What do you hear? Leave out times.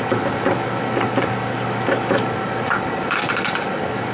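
Cotton swab wet with MEK scrubbing the pads of an Xbox 360 GPU chip held in a reballing jig, cleaning it after desoldering: light, irregular ticks and scratches.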